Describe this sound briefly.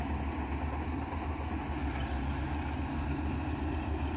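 Rice combine harvester's engine running steadily as the machine cuts rice, a continuous low drone.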